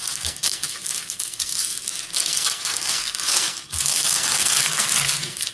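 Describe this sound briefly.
Clear plastic protective film on a glue-coated diamond painting canvas crinkling and crackling as it is lifted and peeled back from the sticky surface.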